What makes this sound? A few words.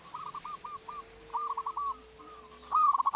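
zebra dove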